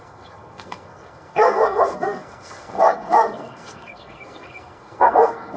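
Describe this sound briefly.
A dog barking in short clusters of several barks each.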